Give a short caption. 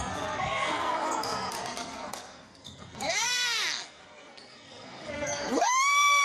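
Basketball being dribbled on a hardwood gym floor amid players' sneakers squeaking and background chatter in the gym.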